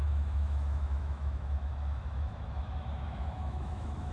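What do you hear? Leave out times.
A heavy vehicle engine running with a deep, pulsing rumble.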